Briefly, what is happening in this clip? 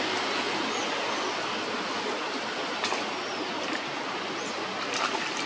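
Steady rushing of flowing water, with scattered faint clicks and a few faint high chirps.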